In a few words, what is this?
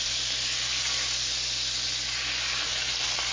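frying food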